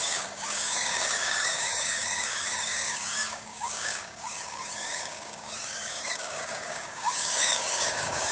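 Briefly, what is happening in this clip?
Electric XK Force four-wheel-drive RC stadium truck running flat out on a 2S battery: a high motor and gear whine that rises and falls in pitch as it accelerates and passes.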